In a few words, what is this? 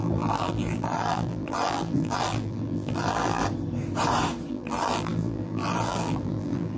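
knife scraping chalk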